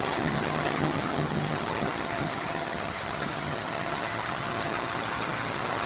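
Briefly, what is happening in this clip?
Kenworth T800 milk tanker truck rolling past on wet pavement: a steady hiss of its tyres through water, with the truck's engine running low underneath.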